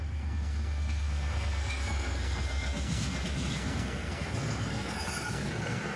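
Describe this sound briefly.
Metra commuter train with a diesel locomotive approaching and passing close.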